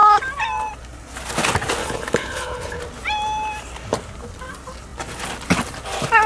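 Cats meowing as they beg for food, about five separate meows. A loud one comes at the very start, a fainter falling one about two seconds in, and another loud one near the end, with a few sharp taps in between.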